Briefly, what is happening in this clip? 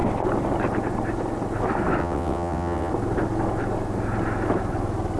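Bajaj Dominar 400 motorcycle's single-cylinder engine running steadily while riding a gravel track, with a low, even engine tone throughout.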